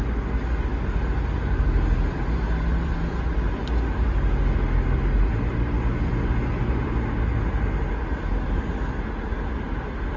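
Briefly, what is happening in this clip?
Steady low rumble of a vehicle driving along a highway, with engine and tyre noise rising and falling gently.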